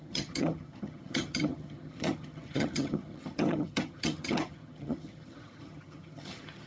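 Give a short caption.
Sharp clicks and knocks as locking pliers clamped on a copper nail are worked with short pumping strokes to draw it out of a wooden boat frame.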